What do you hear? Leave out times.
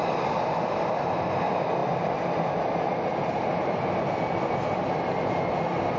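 SEPTA Broad Street Line subway train running through a tunnel, heard from inside the car: a steady, loud rumble of wheels on rail with a faint high whine.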